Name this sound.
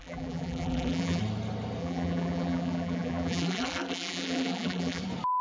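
car engine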